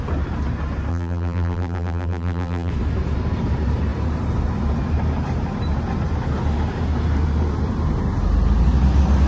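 Shantui bulldozer's diesel engine running steadily under load, getting louder near the end.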